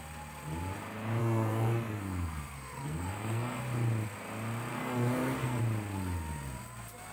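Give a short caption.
Off-road 4x4's engine revved in repeated bursts while climbing a muddy slope.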